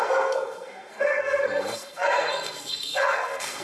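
A dog barking repeatedly: four loud barks, about one a second.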